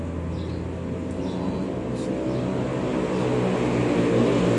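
A motor vehicle engine running with a steady hum, growing louder over the last couple of seconds.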